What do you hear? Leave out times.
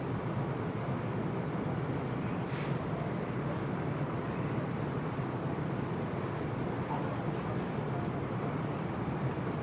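Steady low drone of fire engines running at the scene.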